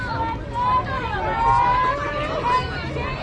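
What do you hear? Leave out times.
Several voices calling out at once, overlapping drawn-out shouts and chatter with no single clear speaker, like players and spectators cheering on a softball pitch.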